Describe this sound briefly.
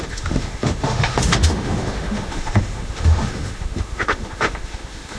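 Irregular knocks and thumps on a fibreglass boat's carpeted deck as a freshly landed flathead flaps about, with a few short squawk-like sounds over the wind.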